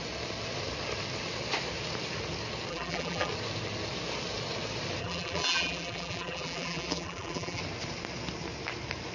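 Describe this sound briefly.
Spatula stirring pork pieces in an aluminium stockpot, scraping and knocking against the pot's sides, over a faint steady sizzle of the meat frying on medium heat.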